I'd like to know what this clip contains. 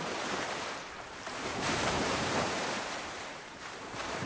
Waves recorded using Zoom H6